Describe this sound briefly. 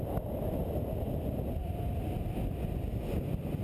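Heavy wind rushing over a GoPro microphone in paramotor flight: a steady low rumble with no clear engine note.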